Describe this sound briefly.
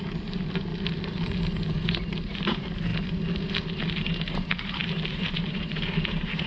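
E-bike towing a bicycle caravan trailer rolling downhill on a forest track.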